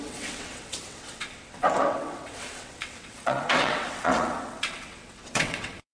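Plastic sampling module of a VESDA-E smoke detector being slid back into its housing: a series of short knocks and sliding scrapes, about six of them from about one and a half seconds in.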